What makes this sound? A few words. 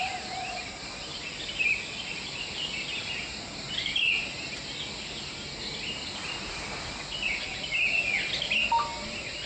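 animal chorus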